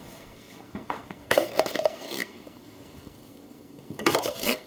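A metal spoon clinking and scraping against a stainless saucepan and a tin can as leftover beans are scooped out. It comes in two short clattering bursts, about one and a half seconds in and again about four seconds in.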